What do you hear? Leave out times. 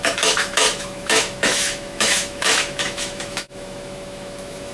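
Small plastic spoon stirring and scraping in a plastic tray, mixing chocolate powder and water into a paste: quick runs of clicks and scrapes.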